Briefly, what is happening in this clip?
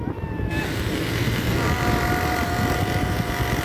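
Street traffic from a moving vehicle, with wind buffeting the microphone.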